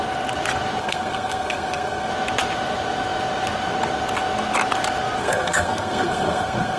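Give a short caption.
Scattered light clicks, taps and rattles of plastic and metal as a laptop hard drive caddy is unscrewed with a small screwdriver, pried open and the 2.5-inch drive lifted out.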